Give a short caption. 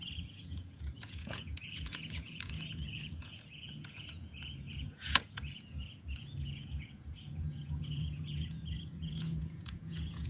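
Spring-powered airsoft AR-15 rifle being handled and shot: a few sharp clicks and snaps.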